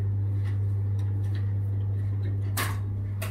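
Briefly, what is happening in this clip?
Venetian blind slats clattering and clicking as the blind is tilted shut.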